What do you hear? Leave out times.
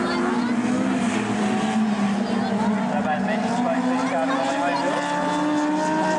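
Dwarf racing cars' motorcycle-derived engines running at speed around a dirt oval, several engine notes slowly rising and falling as the cars lap, with a steadier engine drone underneath.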